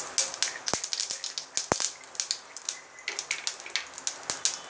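Mustard seeds crackling and popping in hot oil as the tempering begins: a scatter of irregular sharp pops, with two louder ones about one and two seconds in.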